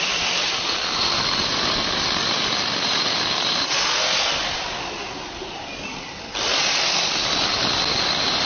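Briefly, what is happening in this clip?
Electric angle grinder fitted with a core bit, boring a round hole through a stone slab: a steady high-pitched whine over harsh grinding noise.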